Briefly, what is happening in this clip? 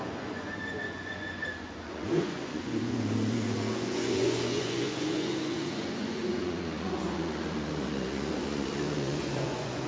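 Porsche 961's 2.9-litre twin-turbo flat-six running as the race car drives.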